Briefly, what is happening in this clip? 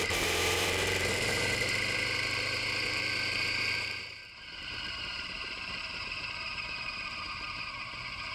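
V-twin motorcycle engine running on the road, picked up by a camera mounted on the bike.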